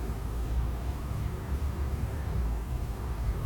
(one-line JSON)
{"title": "wermelskirchen, berliner straße: terrasse - the city, the country & me: flagstaffs in the wind", "date": "2011-06-18 01:00:00", "description": "wind-whipped ropes of flagstaffs, night traffic\nthe city, the country & me: june 18, 2011", "latitude": "51.14", "longitude": "7.23", "altitude": "312", "timezone": "Europe/Berlin"}